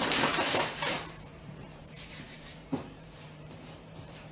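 A rush of hissing noise lasting about a second at the start. Then come faint rubbing sounds and one light knock about three seconds in, as hands knead spelt-flour dough on a floured wooden board.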